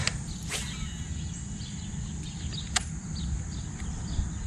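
Outdoor lakeside ambience: a steady low rumble of wind on the microphone, with scattered faint bird chirps and one sharp click about two and a half seconds in.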